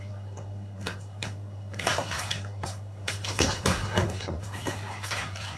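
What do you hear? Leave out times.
Cuvier's dwarf caiman splashing in its tank water as it snatches food from metal feeding tongs, in several irregular bouts. A steady low hum runs underneath.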